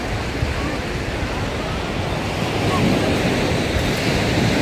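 Surf washing onto a sandy beach, a steady rushing noise that grows a little louder about three seconds in, with some wind on the microphone.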